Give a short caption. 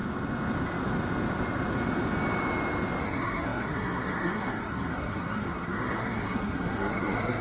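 Electric motor and pusher propeller of a Bixler foam RC plane whining in flight.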